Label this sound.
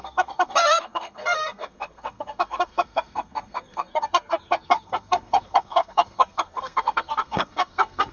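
chicken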